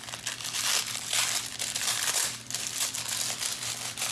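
Gift wrapping paper crinkling and rustling in irregular bursts as a small wrapped package is unwrapped by hand, with the sharpest rustle about two and a half seconds in.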